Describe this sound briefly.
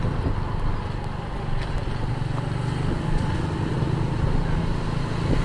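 Motorcycle engine running steadily while riding, with tyre and surrounding road-traffic noise.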